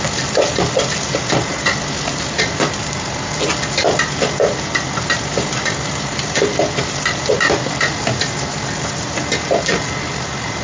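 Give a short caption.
Metal spatula scraping and clacking against an aluminium pot while ginger strips, and later chopped onion, sizzle in the pan.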